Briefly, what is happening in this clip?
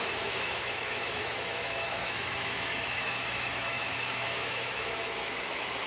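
Hoover React Powered Reach upright vacuum running steadily over a tile hard floor: an even rush of suction with fixed high tones over a low hum.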